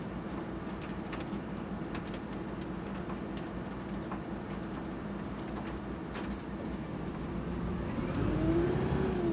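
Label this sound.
bus engine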